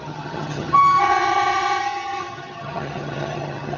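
Horn of an Alsthom diesel-electric locomotive at the head of a passenger train: one steady multi-tone blast about a second in, held for about a second and a half before it fades out.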